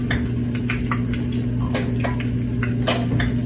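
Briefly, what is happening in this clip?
Conch fritter batter frying in shallow oil in a nonstick skillet: scattered small pops and crackles of sizzling oil.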